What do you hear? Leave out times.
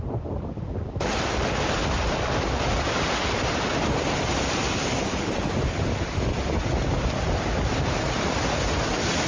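Choppy sea waves washing and breaking around a capsized yacht's hull and floating wreckage, with wind buffeting the microphone.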